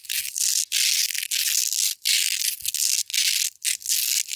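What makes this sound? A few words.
velcro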